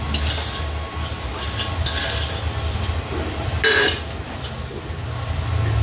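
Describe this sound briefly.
Crisp fried onions being crumbled by hand into a metal pot of marinated chicken: soft rustling over a low steady hum.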